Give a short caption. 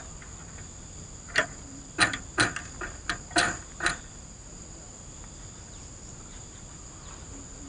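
Steady high-pitched insect buzz from crickets or cicadas.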